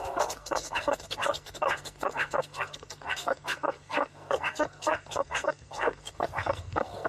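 An animal giving a rapid run of short, sharp calls, several a second, that cuts off suddenly near the end.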